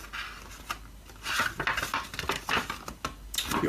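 Paper pages of an instruction booklet being leafed through and handled: a series of short, crisp rustles and flicks, most of them in the second half.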